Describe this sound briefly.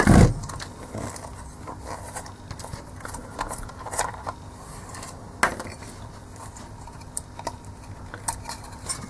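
Small metal and plastic parts clicking and rustling as an LED spotlight housing is worked apart by hand and its driver pulled out.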